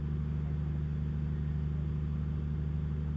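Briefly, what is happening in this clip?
Steady low-pitched mechanical hum of several even tones that does not change, with faint distant voices now and then.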